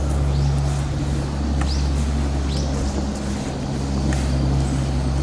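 A steady low mechanical hum that cuts off suddenly near the end, with two short rising bird chirps about two and three seconds in.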